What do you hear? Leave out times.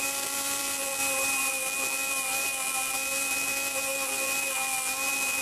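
Corded electric drill clamped to a bench as a makeshift lathe, running steadily with a whine as it spins a round wooden blank.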